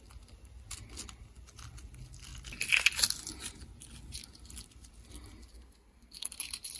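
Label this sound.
eggshell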